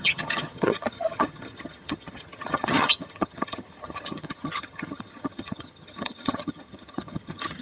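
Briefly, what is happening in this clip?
Thin bamboo strips and rings of a small bird cage clicking and tapping against each other as they are handled and fitted by hand: scattered light ticks.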